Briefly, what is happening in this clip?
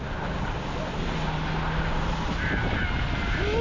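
Pickup truck driving on a wet, slushy highway.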